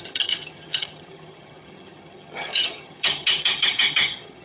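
Hand socket ratchet clicking in a quick even run of about seven clicks, about three seconds in, with a few light metal tool clinks before it.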